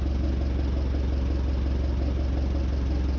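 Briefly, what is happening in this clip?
Clark forklift engine running steadily with a low, even hum while its hydraulic mast is worked with a newly installed lift cylinder; the hydraulic system is low on fluid.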